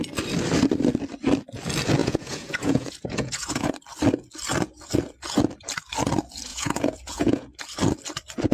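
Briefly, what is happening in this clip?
Slushy ice being bitten and chewed close to a clip-on microphone: a dense, continuous run of crisp crunches and crackles.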